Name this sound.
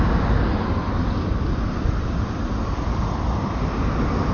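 road traffic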